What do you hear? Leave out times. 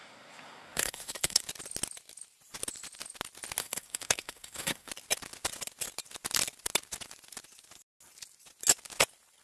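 Electric arc welder crackling and hissing on steel.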